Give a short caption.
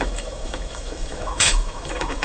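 Scattered small clicks and knocks of a person eating a breakfast of pancakes and waffles, likely utensils against a plate.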